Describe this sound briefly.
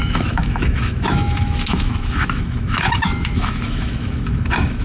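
Scattered small metallic clicks and clinks as a Honda Foreman 500 ATV's front brake caliper and new pads are handled and fitted back over the brake disc.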